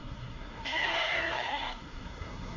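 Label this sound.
sheep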